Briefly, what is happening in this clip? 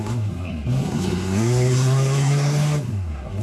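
Monster truck engine revving hard, its pitch climbing and falling again several times as the throttle is worked.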